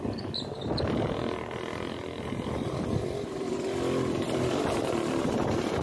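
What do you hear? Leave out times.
Old 1970s go-kart's Power Bee two-stroke engine starting up.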